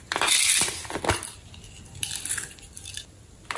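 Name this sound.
glitter pouring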